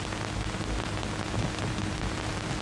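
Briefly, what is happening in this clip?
Surface noise of an old, worn 1970s film soundtrack: a steady hiss crowded with irregular clicks and crackle, over a low steady hum.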